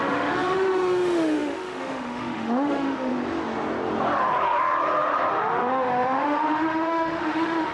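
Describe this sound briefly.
Lamborghini Huracán LP610-4's mid-mounted V10 revving up and down again and again as the car powerslides, with tyres squealing and skidding.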